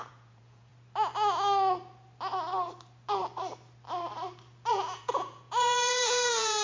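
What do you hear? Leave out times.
A young baby crying: several long, high wails.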